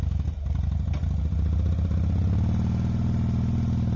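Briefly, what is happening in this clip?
2007 Harley-Davidson Softail Custom's air-cooled V-twin running as the bike is ridden. The revs rise and fall again and again.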